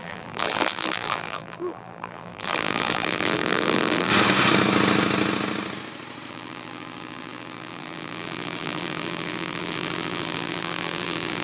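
Engine of an early first-generation Harley-Davidson, a direct-drive bike with a crank and no transmission, started by pedalling. A few knocks come first; the engine catches about two and a half seconds in, runs fast and loud for about three seconds, and then settles to a steadier, quieter idle.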